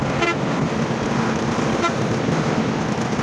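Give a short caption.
Steady road noise heard from inside a moving coach bus at highway speed.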